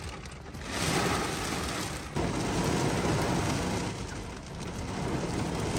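Heavy rain beating on a car's roof and windows, heard from inside the cabin, a steady hiss that grows louder about half a second in.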